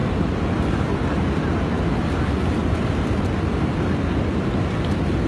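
Steady rush of fast-flowing floodwater: a constant, even noise with no breaks.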